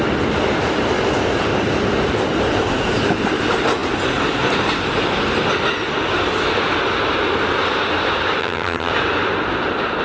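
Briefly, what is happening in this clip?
An R160-series New York City subway train accelerates out of an underground station.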